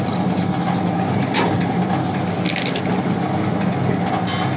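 Electric passion fruit pulp extractor running with a steady motor hum, its spinning head scraping pulp in a stainless steel bowl, with three sharp clicks or knocks along the way.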